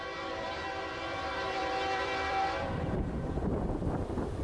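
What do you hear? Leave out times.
CSX freight locomotive's air horn blowing a chord of several tones in two long blasts.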